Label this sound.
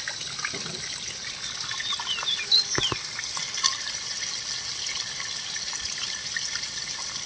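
pouring water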